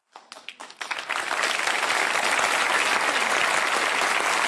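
Audience applauding: a few scattered claps after a brief silence, building within a second into steady applause.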